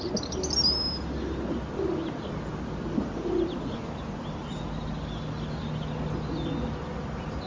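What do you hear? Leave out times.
A dove cooing.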